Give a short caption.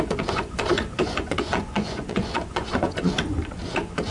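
Jaguar 592 portable sewing machine's mechanism being turned over right after a few drops of oil, ticking and clattering rapidly with no steady motor tone.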